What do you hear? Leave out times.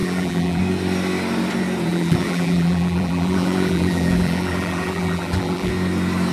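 Hoover Junior 119 upright vacuum cleaner running steadily while pushed over carpet, a constant motor hum.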